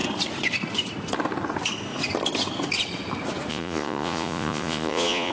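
Tennis serve and baseline rally on a hard court: sharp racket-on-ball strikes and ball bounces about every second, with short high sneaker squeaks as the players move.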